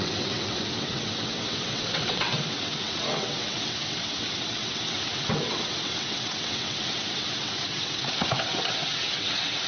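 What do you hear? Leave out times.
Lentils frying in hot oil and vegan butter with shallots in a stainless saucepan, a steady sizzle over a low hum.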